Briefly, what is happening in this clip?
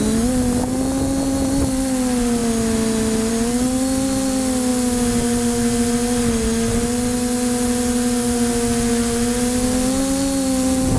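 Multirotor drone's electric motors and propellers humming loudly and steadily as heard from its onboard camera.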